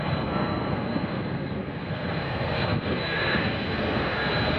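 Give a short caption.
Boeing 747-400 on final approach passing low overhead, its four turbofan engines giving a steady rumble with a high fan whine.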